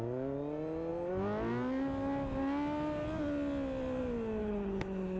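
Kawasaki Z900 motorcycle's inline-four engine revving hard: the revs climb steeply over about two seconds, hold high, then fall away slowly.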